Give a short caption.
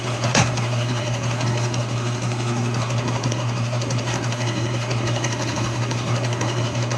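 A steady low mechanical hum.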